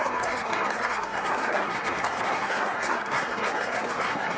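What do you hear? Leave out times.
Audience applauding: many hands clapping in a dense, even patter.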